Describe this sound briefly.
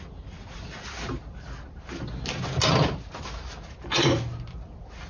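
Hammer blows on a steel gas pedal clamped in a bench vise, bending it.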